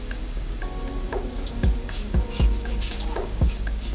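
Felt-tip marker drawing on paper: faint, short scratchy strokes, with a few soft knocks against the drawing surface.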